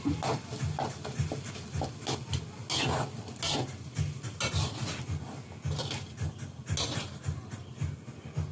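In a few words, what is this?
wok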